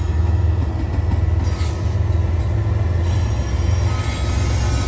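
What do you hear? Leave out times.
Freight train approaching and passing.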